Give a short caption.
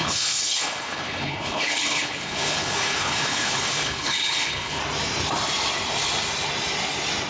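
Automated window-profile machining centre running: a steady mechanical noise broken by about seven short, loud hissing bursts.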